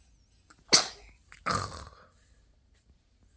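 A person sneezing: a sudden, sharp sneeze about a second in, followed half a second later by a second, longer and softer noisy burst.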